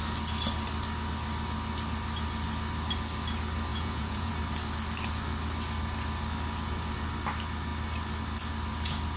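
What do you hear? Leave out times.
Spoon clinking and scraping against plates and the mouth sounds of eating: scattered short, light clicks over a steady low hum.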